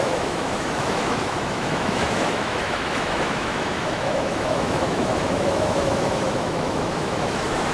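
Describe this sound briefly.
Strong tropical wind with small waves washing onto a sandy beach, in a continuous rush.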